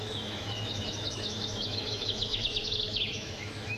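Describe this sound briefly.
Woodland birds singing.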